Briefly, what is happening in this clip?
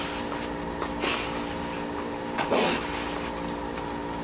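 A person chewing, with a few soft breaths through the nose.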